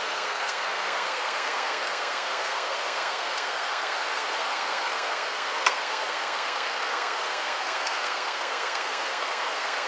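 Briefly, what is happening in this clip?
Steady rush of river water spilling over a low weir and running through shallow rapids, an even hiss with no change in level.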